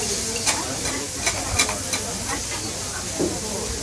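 Noodles sizzling on a hot flat steel teppan griddle, with a metal spatula scraping and clicking against the griddle about twice a second as the noodles are stirred and spread.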